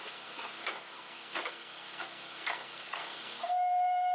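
Narrow-gauge steam locomotive hissing steam from its cylinders, with a few short chuffs as it moves slowly. Near the end it gives one steady steam-whistle blast about a second long.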